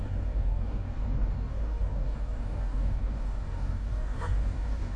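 1997 Land Rover Defender's engine running as the truck rolls slowly, heard from inside the cab as a steady low drone.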